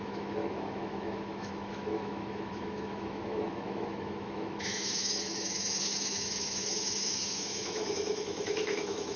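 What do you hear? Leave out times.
Wood lathe motor humming steadily while it spins.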